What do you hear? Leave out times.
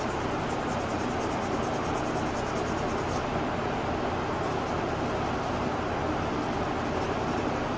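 Steady rushing air noise of a ventilation fan, even in level throughout.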